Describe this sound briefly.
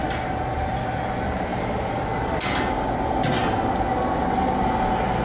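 A steady low hum.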